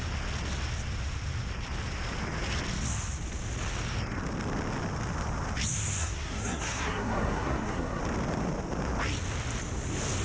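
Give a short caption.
Loud freefall wind rushing and buffeting over the microphone of a skydiver's camera, with a deep rumble and gusty swells during terminal-velocity freefall.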